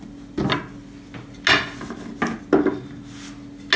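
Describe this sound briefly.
Long thin wooden rolling pin knocking and rolling on a wooden table as dough is rolled out: a series of sharp wooden knocks.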